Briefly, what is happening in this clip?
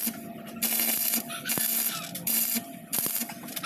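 Stick (arc) welder tacking steel flat-bar floor supports onto a tricycle sidecar frame.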